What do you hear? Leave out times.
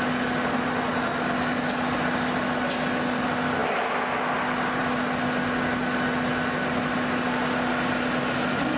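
Spindles of a STYLECNC STM1325-3T three-spindle CNC router running and routing a wooden door panel: a steady whine over the rasp of the cut.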